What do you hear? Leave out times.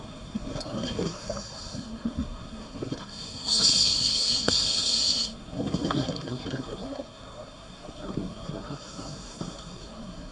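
Scuba diver breathing through a regulator underwater.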